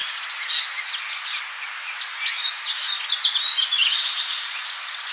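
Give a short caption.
Forest birdsong over a steady background hiss.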